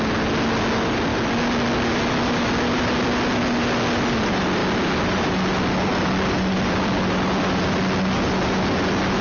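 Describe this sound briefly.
Motor and propeller of a radio-controlled model plane humming steadily under a heavy rush of wind noise on the onboard camera's microphone. The hum's pitch steps down and up a few times as the throttle changes.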